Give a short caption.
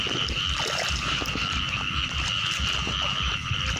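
A dense chorus of field frogs calling continuously from flooded rice paddies, a steady layered trilling with many overlapping short calls. Soft low thuds run underneath.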